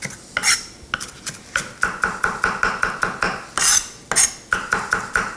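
Chef's knife rapidly chopping red onion into small dice on a wooden chopping block: quick, even knocks of the blade on the wood, about five a second, growing louder about two seconds in, broken by a few short pauses.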